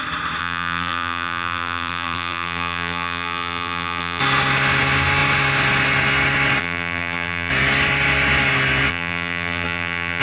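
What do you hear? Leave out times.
Snowmobile engine running as the machine travels along a snowy trail.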